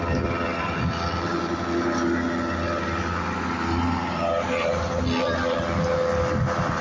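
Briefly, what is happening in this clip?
Construction machinery running with a steady engine drone.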